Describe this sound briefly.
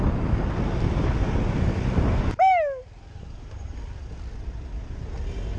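Wind buffeting the microphone while a bicycle is ridden fast through traffic, with a low rumble of road noise.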